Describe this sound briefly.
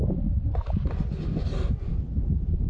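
Wind buffeting a camera microphone, with a heavy low rumble and irregular knocks and rustles from the camera being handled and moved.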